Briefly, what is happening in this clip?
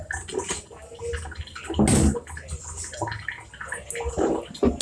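Scattered clicks, knocks and clinks of a tin of sweetened condensed milk being handled and opened by hand.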